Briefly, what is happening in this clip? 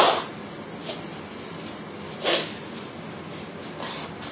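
A woman blowing her nose into a tissue: three short, loud blows in quick succession.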